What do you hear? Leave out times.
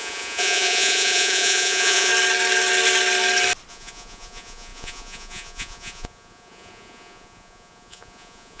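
MTR-42 trim router running with a steady high whine.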